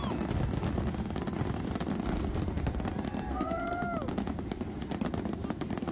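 Fireworks finale barrage: many shells bursting at once and merging into a continuous heavy rumble. Dense crackling thickens toward the end, with a few short whistling tones.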